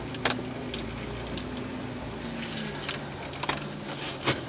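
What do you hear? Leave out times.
Car engine and road noise heard from inside the vehicle while driving slowly, the engine's pitch rising and falling as it speeds up and slows.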